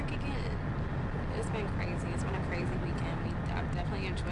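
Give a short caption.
Steady road and engine noise heard inside the cabin of a moving car, a deep continuous rumble.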